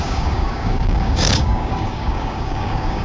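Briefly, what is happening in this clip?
Heavy wind rush and road noise while riding a Royal Enfield Himalayan motorcycle at highway speed, a steady low roar with the engine underneath.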